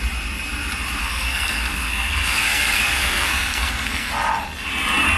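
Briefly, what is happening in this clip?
N-gauge model train (TOMYTEC Tetsudō Collection Hokuriku Railroad 7100 series) running along the track after pulling out of the station.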